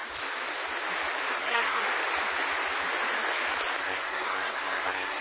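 An audience applauding: many hands clapping, starting at once, swelling over the first second or two, then holding steady.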